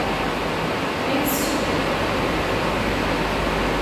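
Steady room noise, an even hiss with a low hum underneath, in a pause between spoken sentences, with a brief high hiss about one and a half seconds in.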